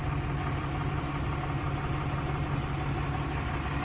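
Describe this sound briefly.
A vehicle engine idling steadily: a constant hum with several held tones and no change in speed.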